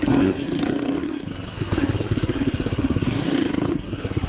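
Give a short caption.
Husqvarna FX350's four-stroke single-cylinder dirt bike engine running under load, its revs rising and falling with the throttle while riding. Scattered sharp knocks and clatter come through as the bike goes over rocks.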